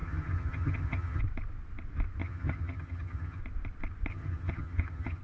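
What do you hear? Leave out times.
A mountain bike riding over a bumpy grass singletrack.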